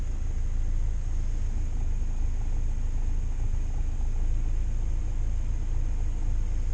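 UAZ Patriot engine idling steadily, a low even rumble heard from inside the cabin, as it warms up with the radiator fan not yet switched on.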